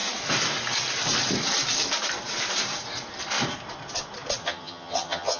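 Rustling of a tissue over a laptop motherboard, then four or five short hissing squirts from a spray bottle of isopropyl alcohol. The alcohol is being sprayed onto the old silicone thermal paste on the graphics chip to soften it for removal.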